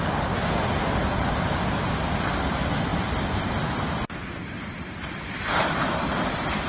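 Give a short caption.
Ocean surf breaking on the beach, mixed with wind on the microphone.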